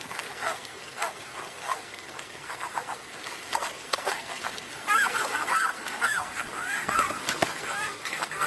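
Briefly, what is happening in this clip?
Gulls calling over rushing river water.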